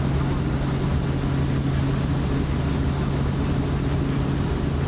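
Helicopter engine and rotor noise heard from on board: a loud, steady drone with a strong low hum.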